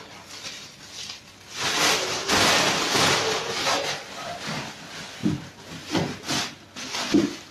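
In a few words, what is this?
plastic bag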